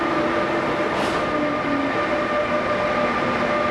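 ÖBB Class 1116 Taurus electric locomotives pulling away with their train, giving a steady electric whine in several tones whose lower notes step in pitch, over the rumble of the coaches rolling past. A short hiss about a second in.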